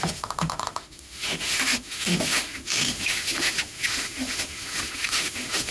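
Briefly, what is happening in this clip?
A flat-blade screwdriver scraping and turning rusty screws in the housing of an old electric straight grinder, with irregular rubbing, scraping and light metal clicks as the tool is handled.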